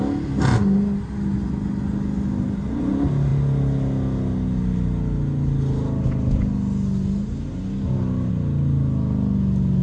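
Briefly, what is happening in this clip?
Dodge Challenger R/T's 5.7 Hemi V8 heard from inside the cabin while driving, its note stepping and swinging up and down with the throttle.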